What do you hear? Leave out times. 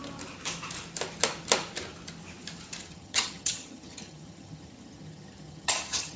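Irregular plastic clicks, taps and knocks from the casing and parts of an HP F2410 all-in-one printer as it is handled and pried apart during disassembly.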